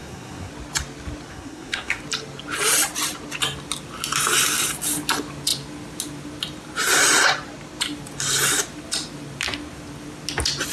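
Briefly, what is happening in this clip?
Boiled crawfish being peeled by hand close to the microphone: the shells crack and snap in many short sharp clicks.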